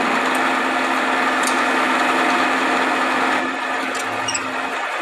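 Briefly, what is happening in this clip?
Vertical milling machine taking a facing cut on a cast steam-locomotive cylinder block in the vise.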